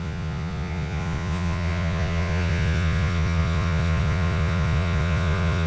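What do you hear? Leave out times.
Duramax LBZ 6.6 L V8 turbodiesel idling steadily, heard close at the exhaust pipe.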